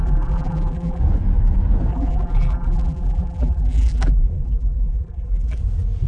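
Steady low rumble with a faint constant hum, picked up by a phone's microphone, and one short knock about four seconds in.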